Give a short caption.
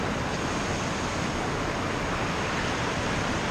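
Steady, even hiss of outdoor background noise, with no distinct sounds in it.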